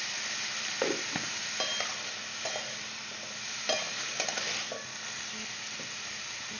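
A metal spatula stirring and tossing chopped bottle gourd and potato in a kadai, with several scrapes and clinks against the pan, over the steady sizzle of the vegetables frying in hot oil.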